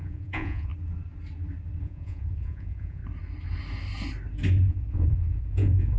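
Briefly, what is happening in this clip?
Old ZUD single-speed passenger lift running, with no inverter drive: a steady low motor hum with scattered knocks and clunks from the car and its doors.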